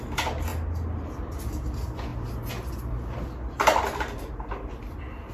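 Small handling noises over a low steady hum, with one sharp click about four seconds in.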